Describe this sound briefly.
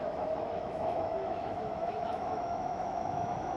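SMRT North-South Line metro train running between stations, heard from inside the carriage: a steady rumble of wheels on track with a motor whine that rises slowly in pitch as the train gathers speed.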